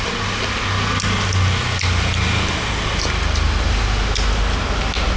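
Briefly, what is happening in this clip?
Mouth sounds of a man eating rice and meat by hand.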